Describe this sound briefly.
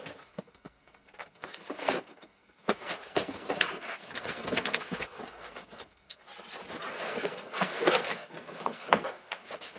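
Cardboard box and plastic packaging being handled.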